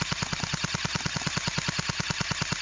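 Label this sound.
airsoft gun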